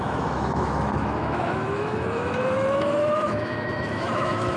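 Sur-Ron X electric dirt bike's motor and chain drive whining, rising in pitch as the bike speeds up, over tyre and wind noise; the chain and sprockets are newly replaced. Two sharp knocks around a second in.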